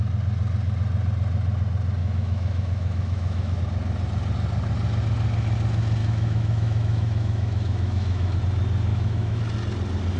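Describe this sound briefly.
Diesel freight locomotive engines running, a steady low pulsing drone.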